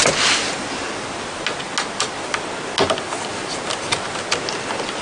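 Scattered light clicks and taps from hands and tools handling a Brother knitting-machine carriage, about seven distinct ones with the loudest about three seconds in, then fainter ticks.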